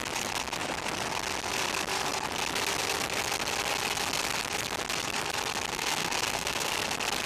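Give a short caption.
Motorcycle cruising at a steady speed: a steady engine tone under heavy wind rush on the onboard camera's microphone. The recording is overdriven, its audio gain set a little too high.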